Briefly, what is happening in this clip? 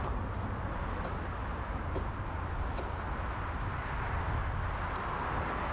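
Steady ride noise from a city bicycle moving along a road: wind rumbling over the action camera's microphone, mixed with cars passing on the road alongside.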